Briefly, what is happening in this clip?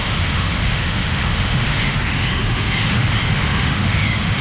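Many short, high bird chirps and whistles over a steady low rumble.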